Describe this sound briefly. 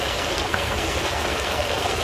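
Shallow stream flowing steadily past reed stems: a continuous, even rush of moving water.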